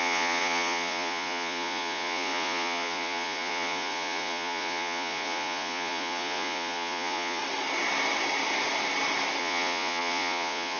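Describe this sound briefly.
Electric heat gun blowing steadily, shrinking heat-shrink tubing onto a bicycle seatpost: an even fan hiss with a steady high whine.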